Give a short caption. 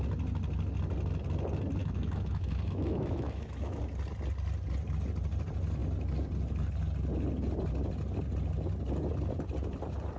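406 cubic-inch small-block Chevy V8 in a Chevrolet Nova, idling steadily with a low, even run. Wind buffets the microphone in gusts.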